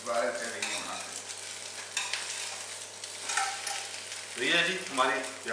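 Bread omelette sizzling in a frying pan on a gas stove, with a metal utensil repeatedly scraping and clicking against the pan as the food is stirred and turned.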